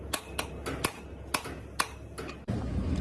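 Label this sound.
metal tools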